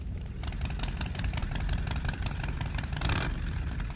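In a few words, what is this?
car engine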